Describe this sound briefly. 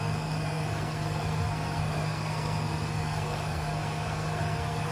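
Car engine idling: a steady low hum.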